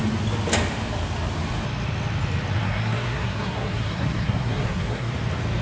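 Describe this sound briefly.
An engine running steadily with a low hum.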